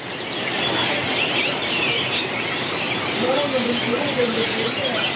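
A crowded cage of young Loper-type canaries twittering, with many short overlapping chirps and tweets. A voice is heard faintly in the background partway through.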